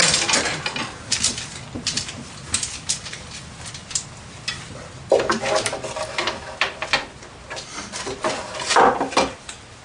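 Arrows being set into the drilled holes of a wooden arrow rack: a scattered string of light clicks and wooden knocks as the shafts touch the wood and each other.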